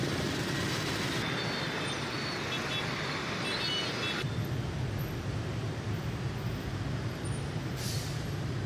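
Jammed city traffic: many scooter and bus engines running together in a steady, dense rumble, with a few short high squeaks in the middle.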